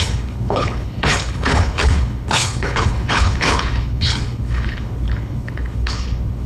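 Chef's knife chopping toasted pistachios on a wooden cutting board: a steady run of sharp knocks, about two to three a second, that thins out and stops about four seconds in, leaving a few light taps.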